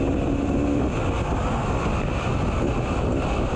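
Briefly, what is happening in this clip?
Dirt bike engine running hard.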